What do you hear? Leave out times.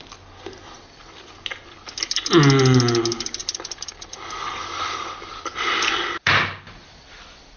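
Kitchen handling sounds from sushi-making.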